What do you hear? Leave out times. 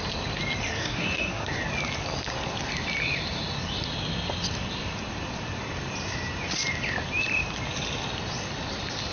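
European badger cubs snuffling and crunching peanuts close by.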